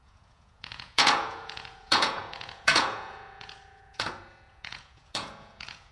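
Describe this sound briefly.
Paintball gunfire: about a dozen sharp shots and hits in an irregular string.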